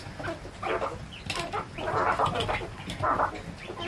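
Coturnix quail giving a string of short, soft calls around the feeder as they feed.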